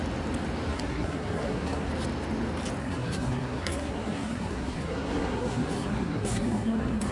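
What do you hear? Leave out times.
Steady low rumble and hum of construction-site background noise, with scattered light clicks.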